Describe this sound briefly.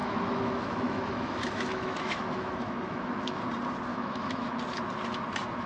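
A vehicle engine running steadily, with light clicks and rattles scattered throughout.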